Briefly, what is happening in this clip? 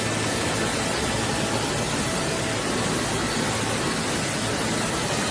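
Rain-swollen stream in flood, its whitewater rushing past in a steady, loud, even rush.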